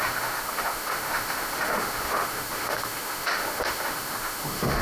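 Paper rustling and handling with scattered light clicks and taps, as a printed page is shifted on a desk and textbooks are brought out, with a dull thump near the end.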